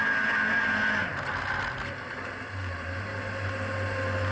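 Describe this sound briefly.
Nissan 180SX's turbocharged SR20DET four-cylinder engine running hard on the track, heard from inside the cabin.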